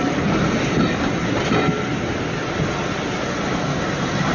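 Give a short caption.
Passenger coaches of a passing train rolling by at close range, a steady rumble with the wheels clattering over the rail joints.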